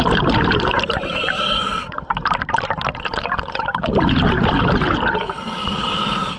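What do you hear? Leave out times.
Scuba diver breathing through a regulator underwater.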